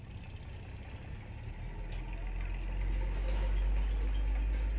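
A motor vehicle running close by, its low rumble building over the first few seconds and cutting off suddenly at the end, with small birds chirping.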